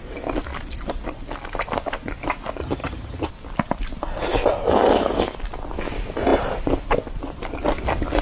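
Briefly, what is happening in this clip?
Close-miked eating of whole shell-on shrimp in spicy sauce: irregular crisp crunching of shells and chewing.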